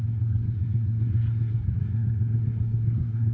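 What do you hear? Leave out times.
TE33AC diesel-electric locomotive's GE GEVO-12 V12 diesel engine working as it approaches: a low, rhythmic throb that grows steadily louder.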